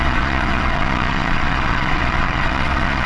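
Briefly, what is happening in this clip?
Van's RV-4 light aircraft's piston engine and propeller running steadily in flight, a loud drone heard from inside the cockpit.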